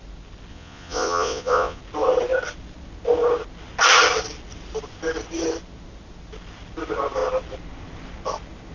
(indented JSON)
{
  "title": "Poznan, Mateckiego street - speaker phone phone speaker into mic",
  "date": "2018-05-07 15:06:00",
  "description": "it's a recording of a phone call. My friend had to put away his phone but he didn't disconnect the call so I turned on the loud speaker on my phone and placed the recorder next to it. You can hear distorted conversations and noises form the reception desk at the Grand Theater in Poznan. There is speaker installed in the reception room and a microphone on the other side of a glass window. It's used to talk to the receptionist and it picks up all the sounds from the staircase, back entrance. You can hear sounds from this speaker as well. You will also notice the whole recording is choppy due to nosie gate effect commonly used by cell phone operators in order to remove background noise from the person who isn't talking. (sony d50)",
  "latitude": "52.46",
  "longitude": "16.90",
  "altitude": "99",
  "timezone": "Europe/Warsaw"
}